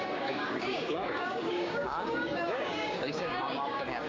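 Voices talking over the steady chatter of a busy restaurant dining room.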